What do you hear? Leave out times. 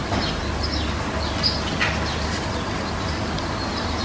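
Small birds chirping faintly in a nature video played through a television's speakers, over a steady low hum.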